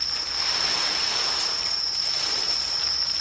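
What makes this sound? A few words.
waves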